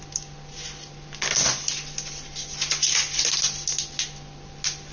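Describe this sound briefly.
Plastic candy-bar wrappers and food packaging rustling and crinkling as they are handled.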